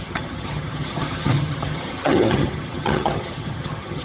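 Foam-padded sparring staffs striking during a bout: a few light taps, then one sharp, loud smack a little past halfway.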